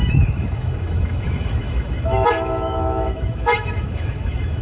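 A railroad train's multi-tone air horn sounds once, a steady chord lasting about a second. Two sharp clicks come about a second apart during and just after it, over a low rumble.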